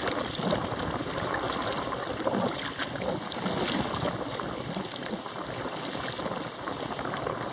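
Kayak paddle strokes: a double-bladed paddle dipping and splashing in shallow water stroke after stroke, over a steady rush of water and wind noise on the microphone.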